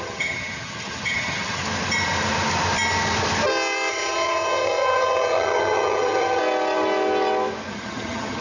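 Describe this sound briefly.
Norfolk Southern GE C40-9W diesel locomotive sounding its air horn as the train approaches, in a long, long, short, long pattern: the standard signal for a grade crossing.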